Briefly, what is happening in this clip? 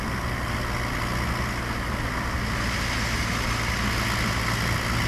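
A motor vehicle's engine running steadily.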